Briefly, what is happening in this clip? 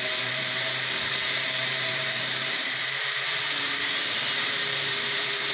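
Angle grinder running continuously with an abrasive head against steel, scouring rust off the metal. The scraping stays loud and steady throughout, over a faint motor whine.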